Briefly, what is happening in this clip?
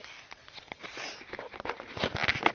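Handling noise on the recording iPod: irregular clicks, knocks and rustling as the device is gripped and moved by hand.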